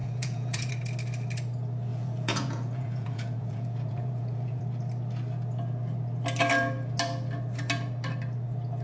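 Hard plastic and metal toilet parts clicking and clinking against each other and the ceramic tank as they are handled and fitted, with a cluster of ringing clinks about six and a half seconds in. A steady low hum runs underneath.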